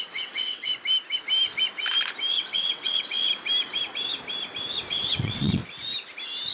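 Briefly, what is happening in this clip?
Osprey fledgling's food-begging call.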